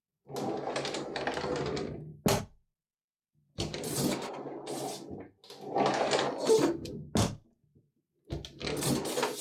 Sound effects > Objects / House appliances
A recording of a wooden, bathroom door being opened and closed in a Flat. Edited in RX11. Recorded using Zoom F3. Rode NTG4. Dual Mono.
bathroom, closing, door, Home, House, opening, sliding, wood